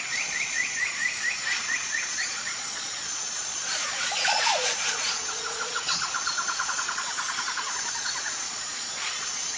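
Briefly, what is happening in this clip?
Birds singing.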